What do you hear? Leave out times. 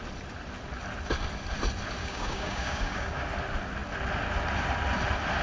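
Wind buffeting the action camera's microphone while windsurf-foiling at speed.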